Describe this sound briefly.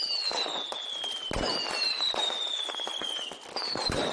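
New Year's Eve fireworks: a dense run of firecracker bangs and crackling.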